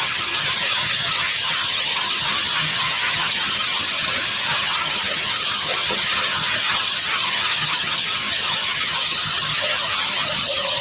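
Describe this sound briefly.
Shallow rocky river running over stones in small rapids: a steady hiss of rushing water.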